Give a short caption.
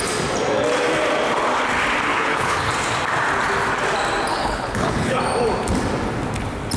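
Basketball game sounds in an echoing sports hall: a ball bouncing on the court, and voices.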